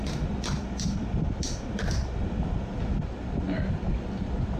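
Short clicks and rustles of an AnimalHouseFit MonkeyFeet foot-mounted dumbbell holder being handled and strapped onto a bare foot, several quick clicks in the first two seconds and a few fainter ones later.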